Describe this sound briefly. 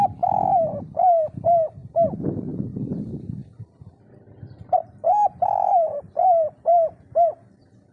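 Spotted dove, a 'kuk 3' singer, cooing.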